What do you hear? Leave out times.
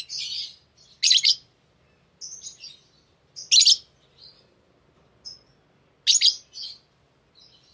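Small pet parrots calling in short, sharp, high-pitched chirps, singly or in quick clusters of two or three.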